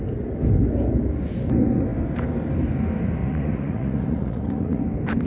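Steady low rumble of wind on the microphone and tyre noise from an electric bike riding along a paved path.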